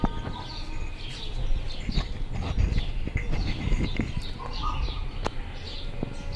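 Small birds chirping: many short, falling high chirps in quick succession, with a brief thump about one and a half seconds in.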